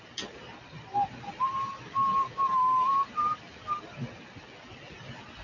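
A person whistling a short tune of about six notes, starting low and stepping up in pitch over some three seconds. A single sharp click comes just before it.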